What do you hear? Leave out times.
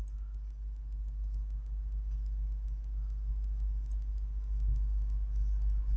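A steady low hum that grows gradually louder.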